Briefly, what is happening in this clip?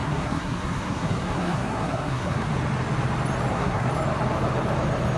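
Ford F-250 pickup's engine idling steadily, a low even hum.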